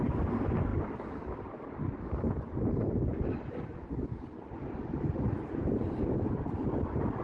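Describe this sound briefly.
Street traffic.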